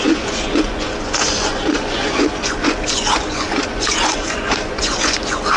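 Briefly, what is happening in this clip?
A chunk of clear ice being bitten and chewed close to the mouth.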